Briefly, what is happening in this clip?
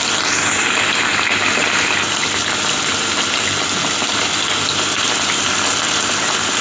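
Oil sizzling steadily around eggplant slices in a gram-flour batter as they fry in a pan, with a few small pops here and there.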